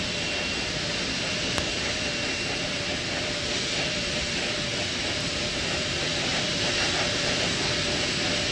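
Steady rushing hiss of launch-pad background noise with a faint steady whine running through it, and one small click about one and a half seconds in.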